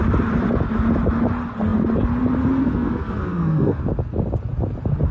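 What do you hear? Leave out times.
A car's engine revving up and down through several long rises and drops while its tyres squeal for long stretches as it slides in circles, laying down tyre smoke.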